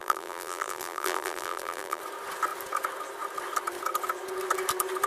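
Small irregular metal clicks and scrapes as a two-pronged special tool turns the threaded, spring-loaded collar out of a Kugelfischer warm-up regulator's housing held in a vise, over a faint steady tone.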